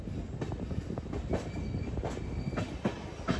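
Passenger train rolling slowly into a station: a steady rumble with irregular clacks and knocks from the wheels running over rail joints, and a faint thin wheel squeal in the middle.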